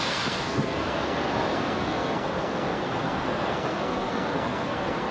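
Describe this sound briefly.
Rushing water of a waterfall, a loud steady rush.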